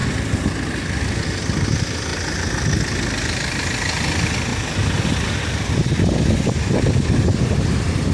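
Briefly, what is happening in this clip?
Queued cars and vans idling in the road, mixed with wind buffeting the microphone.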